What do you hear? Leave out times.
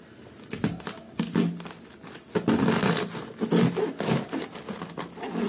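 Kitchen knife slicing down through the crisp outer leaves of a whole white cabbage.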